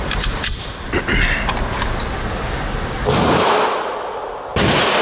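A few sharp clicks of a pistol being handled, then two gunshots echoing in an indoor shooting range, about a second and a half apart, each with a long ringing tail.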